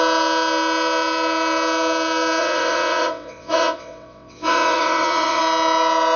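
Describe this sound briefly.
EMD GP10 diesel locomotive's multi-chime air horn sounding long blasts with short blasts between.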